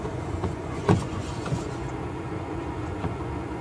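Small knocks and clicks of a metal tumbler being picked up and handled, the loudest about a second in, over a steady background hum.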